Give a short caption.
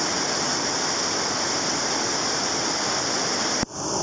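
Steady rushing roar of a canyon waterfall.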